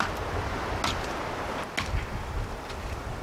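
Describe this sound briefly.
Hatchet chopping into wood.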